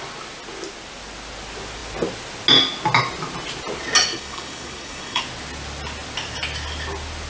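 China teacup set down onto its china saucer: one sharp clink with a short ring about two and a half seconds in, followed by a few lighter clinks and taps of tableware.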